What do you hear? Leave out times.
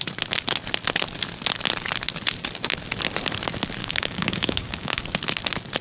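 Dry grass burning across a field, crackling with many irregular pops and snaps.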